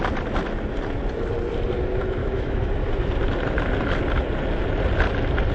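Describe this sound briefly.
Wind buffeting the microphone and road noise from a scooter being ridden, a steady rumbling rush.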